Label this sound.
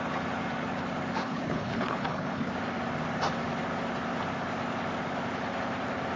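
sawmill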